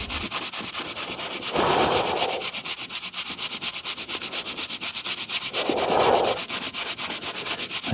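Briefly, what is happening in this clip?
A wooden-backed bristle brush scrubbed quickly back and forth across the page edges of an old paperback, cleaning them.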